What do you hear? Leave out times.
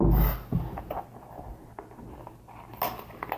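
Cardboard box and plastic wrapping being handled and opened.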